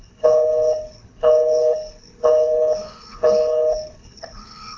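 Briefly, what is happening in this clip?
Smartphone video call ringing on the calling side.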